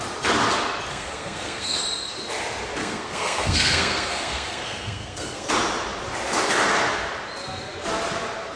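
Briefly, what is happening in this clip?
Squash rally.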